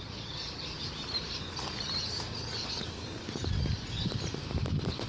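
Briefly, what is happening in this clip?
Birds chirping in the background at dawn.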